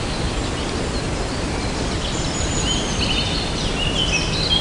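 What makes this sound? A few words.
bird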